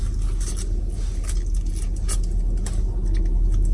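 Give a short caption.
Close-up eating sounds of crispy fried chicken: chewing and crunching.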